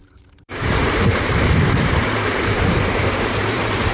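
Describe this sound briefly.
Shallow mountain stream running over stones.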